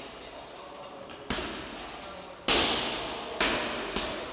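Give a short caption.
Boxing gloves punching a heavy bag.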